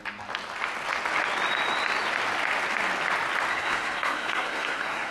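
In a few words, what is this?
applause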